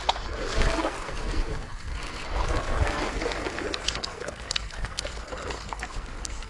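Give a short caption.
River water splashing and trickling, swelling and ebbing unevenly, with a few light clicks and a steady low rumble underneath.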